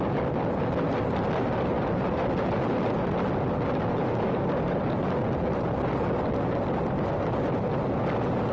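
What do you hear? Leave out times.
Wind rushing over an on-ride microphone and the rumble of a steel roller coaster train running along its track.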